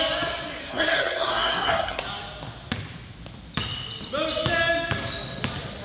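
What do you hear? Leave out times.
A basketball game in an echoing gym: the ball bounces repeatedly on the hardwood floor, sneakers squeak in short bursts, and players and spectators call out in indistinct voices.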